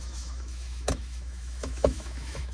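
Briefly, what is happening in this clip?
Small plastic and metal clicks, taps and rattles as a steering-wheel clock spring is handled and fitted onto a 2011 Chevrolet Captiva's steering column.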